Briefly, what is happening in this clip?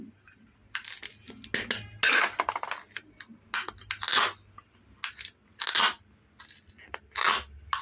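Plastic toy play-food pieces handled, their velcro pads ripping apart and the hard plastic halves clacking together, in scattered short bursts separated by pauses.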